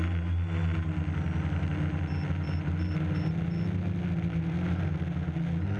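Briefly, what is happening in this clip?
Quadcopter's electric motors and propellers running, heard from the camera on the craft, with the pitch rising and falling as the throttle changes.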